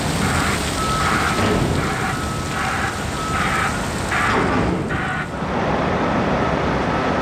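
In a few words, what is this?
reversing alarm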